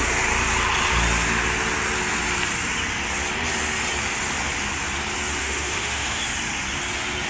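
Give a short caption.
Gasoline grass trimmer's small engine running, its note breaking off and coming back again and again, over steady road-traffic noise.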